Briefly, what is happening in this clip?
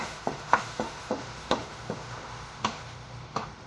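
Spatula knocking and scraping against a frying pan while jute leaves (molokhia) are stirred: a string of short, irregular clicks and taps, bunched in quick groups.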